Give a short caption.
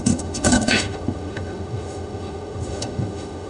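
Chef's knife cutting broccoli florets on a wooden cutting board.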